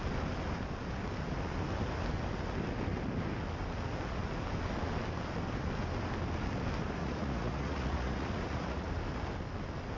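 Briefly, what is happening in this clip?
Steady drone of a single-engine propeller airplane in flight, a low engine and propeller hum under wind rushing over the outside-mounted microphone.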